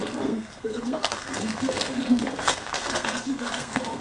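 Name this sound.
wrapping paper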